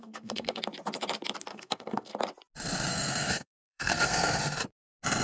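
Kinetic sand crunching with a dense run of fine crackles as a wooden stick presses into it. Then come three separate bursts of gritty scraping as a block of sand is cut and pushed in a metal mould, each stopping abruptly.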